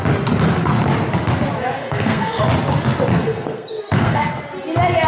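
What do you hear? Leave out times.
Volleyballs repeatedly struck and bouncing in many short thuds, mixed with several players' voices calling and chattering in a large sports hall.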